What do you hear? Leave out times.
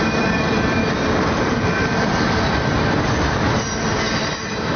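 Double-stack intermodal freight cars rolling past, a steady loud rumble and clatter of steel wheels on rail. High thin squealing tones from the wheels ride over it.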